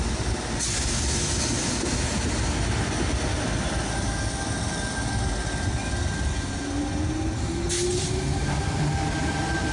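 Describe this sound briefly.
Tangara electric train with chopper-controlled traction motors, running over a steady rumble.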